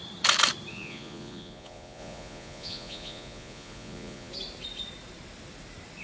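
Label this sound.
camera shutter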